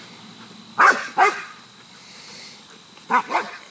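Bouvier des Flandres barking in play, two short barks about a second in and two more near the end.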